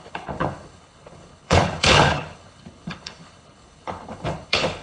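Irregular hard knocks and clunks of plastic and metal as bolts are pushed through the lock's main part and the plastic wheelie bin lid, the loudest a sharp knock just before two seconds in.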